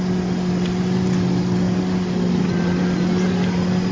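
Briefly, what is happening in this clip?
Tow truck engine idling with a steady hum.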